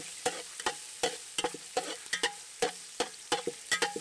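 Metal spatula scraping and clinking against the bottom and sides of a metal pot about three times a second as minced aromatics are stirred in oil, some strokes leaving a short metallic ring. A steady hiss of oil sizzling runs underneath.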